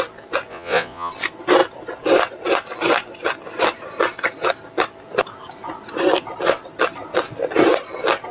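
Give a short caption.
Frozen passion-fruit ice cubes crunched between the teeth, close to the microphone.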